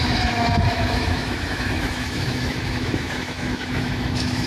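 Steady, low engine hum, like a diesel running at idle. There is a brief low thump about a second in.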